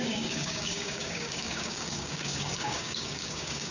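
Kitchen tap running steadily into a stainless steel sink, the water splashing through a metal mesh colander as food is rinsed in it by hand.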